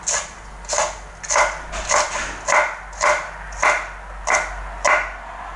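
Chopping on a kitchen cutting board: about ten sharp, even strokes, roughly two a second, each with a brief ring, getting louder and then stopping near the end.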